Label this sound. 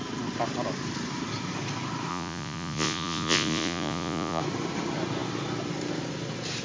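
monkey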